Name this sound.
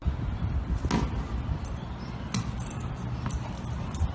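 tennis ball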